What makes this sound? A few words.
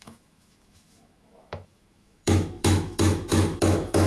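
hammer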